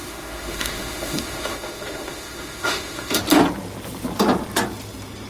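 Kitchenware being handled during cooking: a scattered series of short knocks and clinks, the loudest about three seconds in with a brief ring.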